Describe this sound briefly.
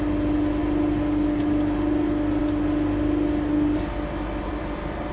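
Hydraulic press's pump motor running with a steady hum.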